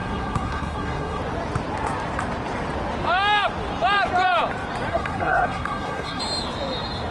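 People shouting across an outdoor soccer field during play: three loud, rising-and-falling calls about three and a half to four and a half seconds in, with softer shouts around them. A short, high whistle blast sounds near the end.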